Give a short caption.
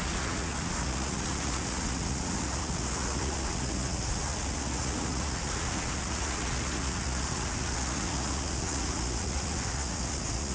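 Steady, loud rush of airflow over a microphone mounted on the wing of a Duo Discus glider in flight, heaviest in the low end.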